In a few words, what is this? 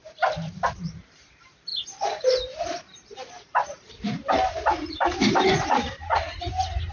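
partridge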